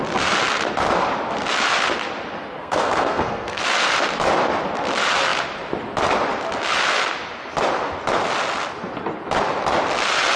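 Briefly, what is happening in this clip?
Fireworks going off.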